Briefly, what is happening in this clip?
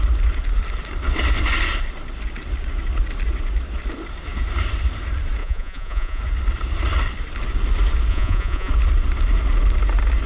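Wind buffeting the microphone of a camera worn while riding down a groomed ski run, with a steady scrape of sliding over packed snow.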